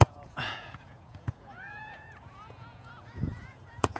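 A volleyball struck by hand outdoors: one sharp smack about a quarter second in, then a softer, duller thud near the end as play goes on.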